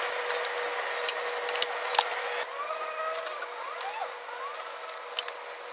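A broom sweeping soil and dust off a rooftop floor: a scratchy brushing that eases off about two and a half seconds in. Under it runs a steady hum, and a few whistled calls that rise and fall come in during the second half.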